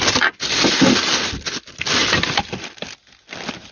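Rummaging by hand through a plastic crate of junk: irregular rustling and clattering of tools, plastic bags and hard objects being shifted, easing off near the end.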